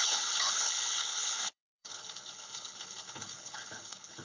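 Spiced masala paste frying in oil in a kadai, sizzling with a steady hiss while a wooden spatula stirs and scrapes it. The sound cuts out for a moment just under two seconds in, then the sizzle returns quieter with a few soft knocks of the spatula against the pan.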